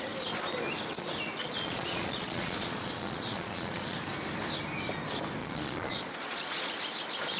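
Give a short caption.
Green fabric sheeting rustling and flapping as it is dragged and pulled up from the ground by hand, with weeds tearing and small scattered clicks. Small birds chirp in the background.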